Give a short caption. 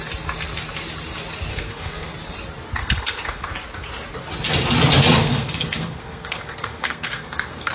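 Aerosol spray-paint can hissing in long steady bursts.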